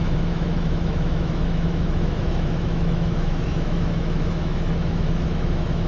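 Steady engine and road noise of a moving long-distance bus, heard inside the passenger cabin, with a constant low hum underneath.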